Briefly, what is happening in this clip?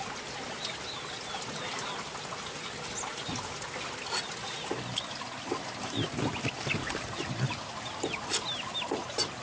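Chickens clucking over a steady trickle of water.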